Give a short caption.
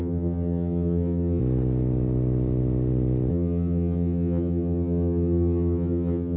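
Italjet Dragster 125 cc scooter's engine heard through an Akrapovic racing slip-on muffler with its baffle removed, running on the move at a fairly even speed, its pitch drifting only slightly up and down. Ridden inside a road tunnel.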